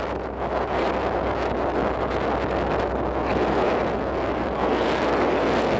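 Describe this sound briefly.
Steady road noise from a vehicle driving along a gravel road: tyres on gravel over a low, even hum, with some wind on the microphone.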